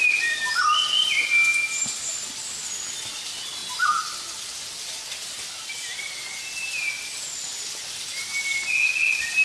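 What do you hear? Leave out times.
Wild birds calling in bouts of short, quick chirping notes over a steady background hiss.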